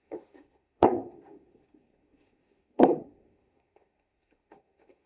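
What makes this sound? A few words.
brick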